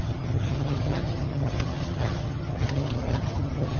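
Footsteps of sneakers on asphalt at an unhurried walking pace, about two steps a second, over a steady low hum.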